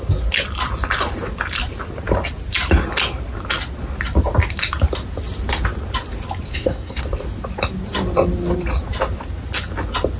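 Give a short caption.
Eating sounds of a curry and rice meal eaten by hand: chewing and wet mouth clicks, with hands mixing rice and pulling mutton from the bone, coming as irregular short clicks.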